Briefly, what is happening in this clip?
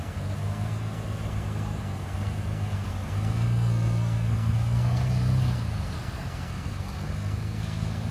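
Four-wheel-drive wagons wading through a river crossing, the engines running under load and their note rising and falling as they push through the water, with water splashing around the wheels.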